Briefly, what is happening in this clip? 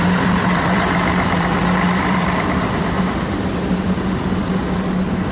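A steady mechanical drone: a constant low hum under an even rushing noise.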